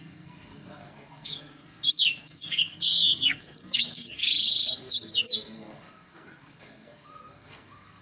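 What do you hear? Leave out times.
Black-throated canary singing.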